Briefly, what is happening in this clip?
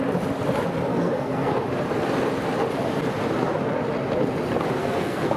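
Engines of racing stand-up jet skis running at speed on open water, a steady engine sound that wavers in pitch, mixed with wind buffeting the microphone and the wash of waves.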